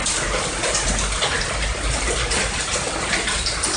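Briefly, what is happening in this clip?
Heavy rain pouring down in a steady hiss, with many sharp spatters of drops and runoff splashing close by.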